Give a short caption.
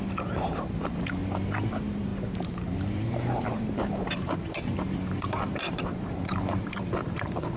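Close-up mouth sounds of a man eating with his fingers: chewing and biting with many short, sharp smacks.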